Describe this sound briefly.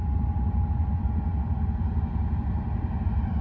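Diesel locomotive engines running and building up as the train starts to move off.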